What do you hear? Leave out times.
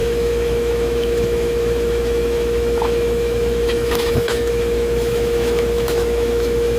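A faint steady hum at one pitch, with a few faint clicks from chewing and handling bread.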